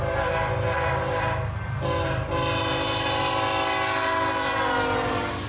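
Diesel freight locomotive's multi-chime air horn blowing long, short, long, the end of a grade-crossing signal, over the low rumble of the locomotive. The horn chord falls in pitch near the end as the locomotive passes.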